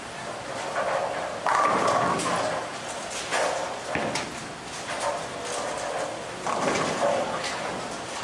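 Bowling alley sounds: a ball rolls down the lane and crashes into the pins about one and a half seconds in, the loudest moment, with further pin crashes and thuds from other lanes and people talking.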